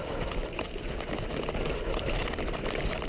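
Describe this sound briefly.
Mountain bike rolling over a stony trail: tyres crunching on loose rocks, with irregular sharp knocks and rattles from the bike.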